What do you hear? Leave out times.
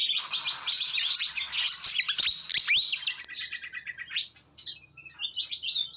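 Several kinds of small songbirds in an aviary chirping and singing at once: a busy, overlapping chorus of short high chirps and trills, with a few brief lulls.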